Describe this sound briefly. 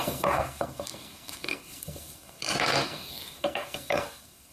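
Bench chisel struck with a mallet, chopping waste out from between hand-cut dovetails in walnut.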